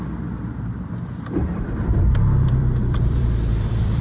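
Audi S3 saloon's turbocharged four-cylinder engine starting, heard from inside the cabin: a short crank about one and a half seconds in, then the engine catches with a loud burst at about two seconds and settles into a steady low idle. A few light clicks come around the start.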